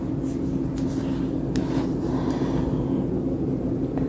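Wooden spatula stirring and scraping a dry, crumbly spiced moong dal filling around a pan, faint scratchy strokes while the spices are roasted into it. A steady low hum runs underneath.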